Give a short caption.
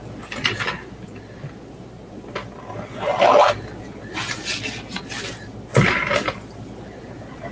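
A few short, faint scrapes and rustles from a wet painted canvas being handled and turned on a plastic-covered work table.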